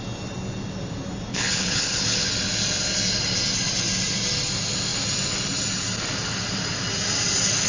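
1000 W handheld fiber laser welder hissing as it welds a seam on a 304 stainless steel box. A faint high hiss starts just after the beginning, and the full loud, even welding hiss comes in about a second in and cuts off suddenly near the end. A steady low hum runs underneath.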